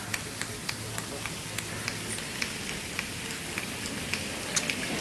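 A crowd making a 'rainstorm' with their hands: a steady hiss of many palms rubbing, dotted with scattered sharp finger snaps that grow more frequent near the end.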